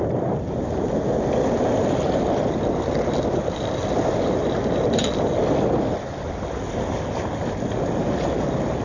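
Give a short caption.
Strong wind buffeting the microphone in gusts, easing briefly a few times, with waves washing against the rocky shore underneath.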